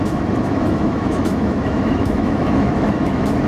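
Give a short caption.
Steady drone of a 4WD's engine and tyres driving along soft beach sand, with faint light clicks and rattles scattered through it.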